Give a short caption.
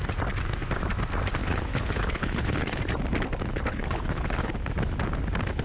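Heavy wind buffeting on the microphone of a moving Kymco Xciting 250i scooter: a constant deep rumble with a dense crackle of gusts, the scooter's engine and road noise underneath.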